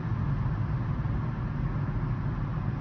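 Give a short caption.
Steady road noise inside a car's cabin while driving at speed through a road tunnel: a low tyre and engine drone that holds even throughout.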